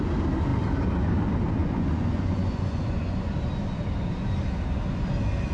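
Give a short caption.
Double-stack container well cars of a Norfolk Southern intermodal freight train rolling past: a steady rumble and rattle of steel wheels on the rails.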